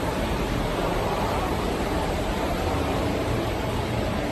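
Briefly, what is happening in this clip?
Steady, even mechanical noise of powder-packing machinery running, a low hum under a rushing hiss with no distinct beat.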